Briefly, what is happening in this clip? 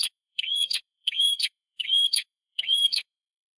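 Prenjak (prinia) calling.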